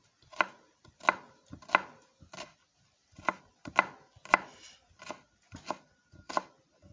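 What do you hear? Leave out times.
Knife chopping onions on a cutting board.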